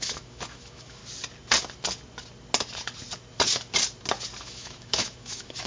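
A tarot deck being shuffled overhand by hand: a faint, irregular string of soft flicks and slaps of card against card.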